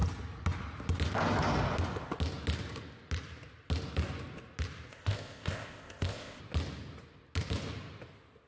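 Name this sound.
basketball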